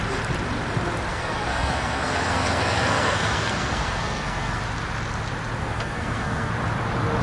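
A vehicle engine running steadily, a low hum under a wide haze of road noise, with a few faint clicks.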